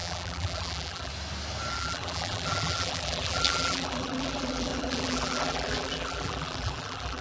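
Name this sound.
motor grader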